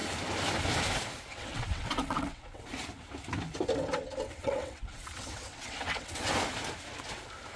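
Bird cooing: a few short, low notes about three and a half seconds in.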